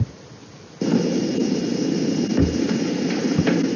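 A light click, then about a second in a steady hiss and hum of room noise begins as a home webcam recording starts playing, with one soft knock in the middle and a faint tick near the end.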